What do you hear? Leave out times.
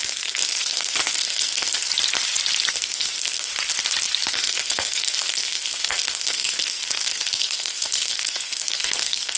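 Bacon strips frying in a pan: a steady sizzle of hot fat with frequent sharp pops and crackles.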